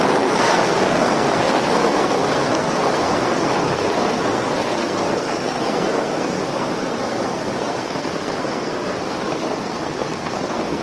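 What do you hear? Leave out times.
Steady rush of wind and engine noise from a Yamaha XT1200Z Super Ténéré motorcycle at road speed, heard from on board.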